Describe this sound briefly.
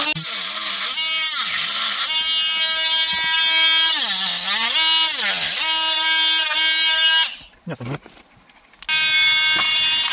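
Cordless rotary tool with a thin cut-off disc whining as it cuts into a plastic air-vent housing, its pitch sagging and recovering several times as the disc bites.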